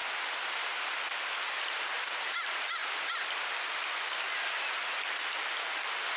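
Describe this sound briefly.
Steady rush of flowing river water.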